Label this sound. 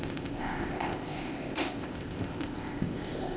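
boiling milk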